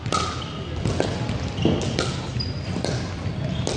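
Pickleball rally: paddles strike a hollow plastic pickleball, about five sharp pocks in a few seconds, each echoing in a large gym. Short high squeaks come in between the hits.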